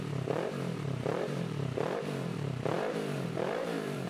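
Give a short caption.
Kawasaki ER-6N's parallel-twin engine, fitted with a Yoshimura exhaust, idling steadily.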